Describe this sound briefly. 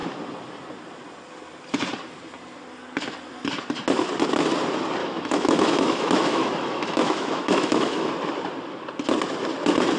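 Fireworks display: aerial shells launching and bursting, many sharp bangs at irregular spacing with reverberating noise between them.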